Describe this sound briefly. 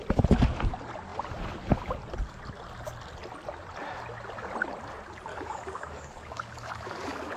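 River water moving and splashing around a wading angler.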